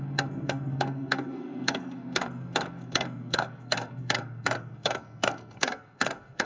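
A hammer tapping steadily on a stuck intake valve in a 1950 Ford flathead V8, metal on metal at about three taps a second, growing harder after a couple of seconds. The taps are meant to knock the valve, stuck open after decades of sitting, back down onto its seat, and it does not budge.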